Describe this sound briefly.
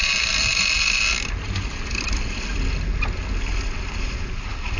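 Open deck of a sportfishing boat during a fight with a hooked giant bluefin tuna on a big-game rod and reel.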